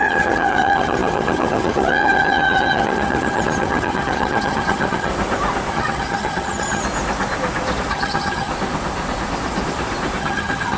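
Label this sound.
steam locomotive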